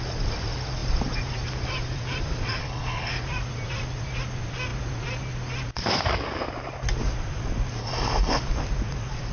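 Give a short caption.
Flushing ducks quacking faintly and repeatedly.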